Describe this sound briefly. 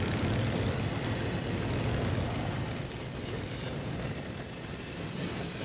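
Double-stack container well cars of a freight train rolling past, a steady noise of steel wheels running on the rail.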